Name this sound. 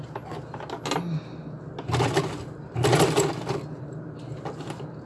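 sewing machine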